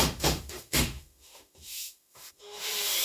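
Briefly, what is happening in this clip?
A cordless drill-driver drives screws into a pink gypsum board panel. It runs in three bursts of motor whine that shifts in pitch as each screw goes in. There are a few sharp knocks between the first two runs.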